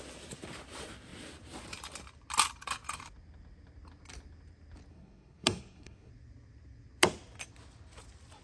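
Rustling of a nylon gear bag being handled, then a short clatter of rattling clicks about two seconds in, and two sharp knocks about a second and a half apart in the middle.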